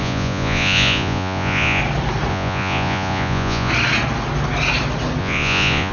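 Wolf-hybrid pup making short breathy play noises while wrestling, about one every second, over a steady low hum.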